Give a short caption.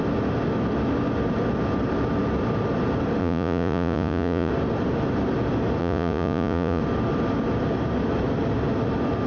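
Cabin noise inside a Bombardier CRJ-200 regional jet in flight: the steady roar of its rear-mounted General Electric CF34 turbofans and the rushing air, with a thin steady whine over it.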